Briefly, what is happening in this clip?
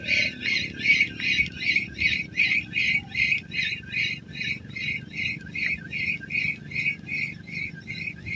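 Fishing reel being cranked during a retrieve.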